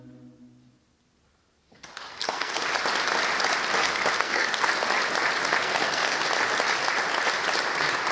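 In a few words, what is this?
applause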